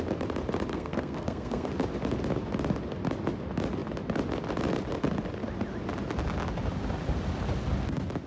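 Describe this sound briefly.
Fireworks going off in a dense, near-continuous barrage of bangs and crackling.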